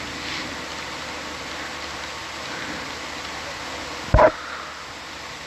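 Steady faint hiss with one sudden, loud double click about four seconds in.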